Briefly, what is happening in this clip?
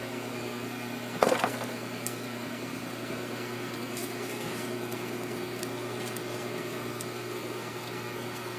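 A steady machine hum with several held tones. Over it come metal parts being handled and fitted onto the valve stems of a Cummins 855 diesel cylinder head.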